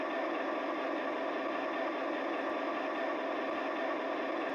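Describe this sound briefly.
DCC sound decoder in an LGB G-scale SD40 model diesel locomotive playing a diesel engine idling sound through the model's small speaker: a steady, thin rumble with little bass.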